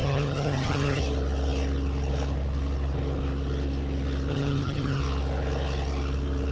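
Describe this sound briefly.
A ferry's engine droning steadily under a hiss of water and wind.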